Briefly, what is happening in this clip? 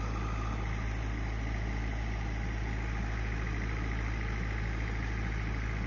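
Diesel engines of a JCB backhoe loader and a tractor running steadily.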